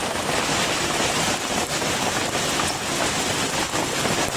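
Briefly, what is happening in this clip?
Heavy shower of small hail mixed with rain, a dense, steady hiss made of countless tiny pellet impacts on leaves and ground.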